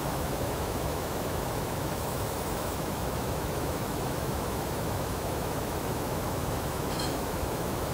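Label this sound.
background noise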